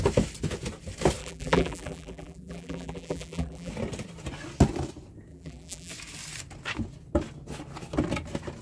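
Handling noise from objects being moved about on a desk, including a cardboard sound-card box: irregular taps, knocks and rustles, with one sharp knock about halfway through.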